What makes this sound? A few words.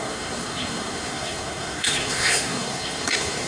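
ambience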